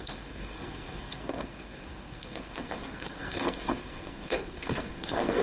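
Leather hole-punch pliers clicking shut as they punch through a leather strap: two sharp clicks about four seconds apart, with faint ticks and handling of the strap in between.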